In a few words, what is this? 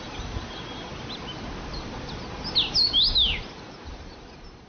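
common rosefinch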